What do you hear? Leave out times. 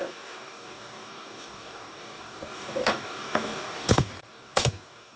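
Pneumatic brad nailer firing into hardwood cabinet panels: about a dozen sharp single shots, some in quick pairs.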